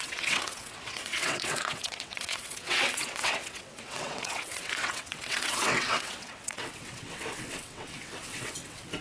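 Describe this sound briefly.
A wooden spoon stirring a stiff batter of flour, egg and melted butter in a ceramic bowl: an irregular run of scraping, crunching strokes.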